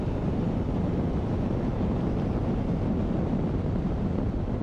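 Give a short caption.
Wind rushing over a helmet-mounted microphone on a moving 2013 Triumph Tiger 800, with the bike's three-cylinder engine running underneath.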